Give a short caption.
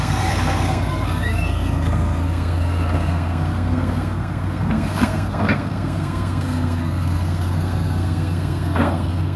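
Hitachi UH083 long-arm excavator's diesel engine running steadily under working load as the boom and bucket dig, with a few short sharp knocks from the bucket and arm.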